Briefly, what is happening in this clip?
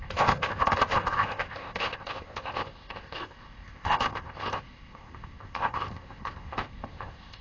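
Pomsky puppies nosing and pawing about at a wooden fence close to the microphone.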